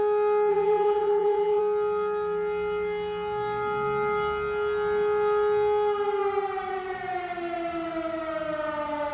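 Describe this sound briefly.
Rooftop electromechanical civil-defence siren sounding a loud, steady howl.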